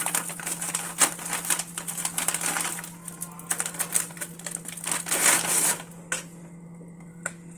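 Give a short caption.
Plastic pack of dried rice noodles (bihon) crinkling as it is handled, with the brittle noodle blocks crackling as they go into a metal pan.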